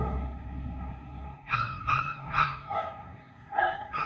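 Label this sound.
dog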